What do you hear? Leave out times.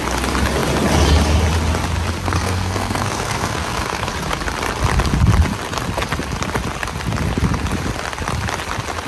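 Steady rain falling.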